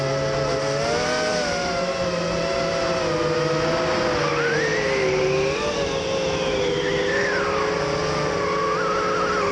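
Brushless motors of a 5-inch FPV racing quadcopter (Cobra 2204 2300kv) spinning triple-blade props, a whine of several close tones that rises and falls with the throttle. About halfway through a higher tone sweeps up and back down, and the pitch climbs near the end.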